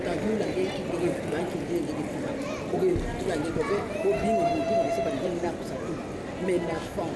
Brussel, Belgium - Brussels Midi station
Ambiance of one of the biggest train station of Brussels : the Bruxelles-Midi (french) or Brussel-Zuid (dutch). A walk in the tunnels, platform, a train leaving to Nivelles, escalator, the main station and going outside to Avenue Fonsny road.
25 August